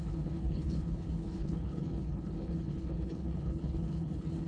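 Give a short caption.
Airbus A320 cabin noise from a window seat: a steady low rumble with a steady hum running through it, and a couple of faint clicks.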